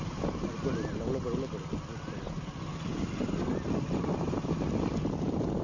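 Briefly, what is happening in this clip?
Engine of a moving vehicle running steadily, heard from on board with a constant low hum, while people talk over it.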